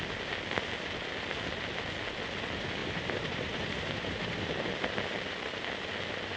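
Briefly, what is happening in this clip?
Steady hiss with a few faint clicks, the noise floor of an old silent film transfer; no sound from the scene itself.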